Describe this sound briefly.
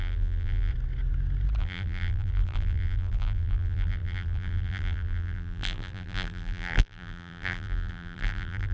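Engine of the small vehicle towing the sled, running steadily with a loud low rumble.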